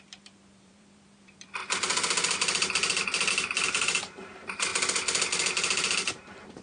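Olympia electric typewriter driven as the computer's printer, hammering out text at high speed in two bursts with a short pause between, preceded by a few faint key clicks.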